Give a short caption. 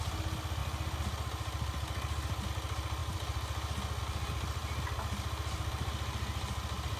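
Yamaha Aerox scooter engine idling steadily with the CVT cover off, the drive pulley and belt spinning exposed while the clutch stays disengaged.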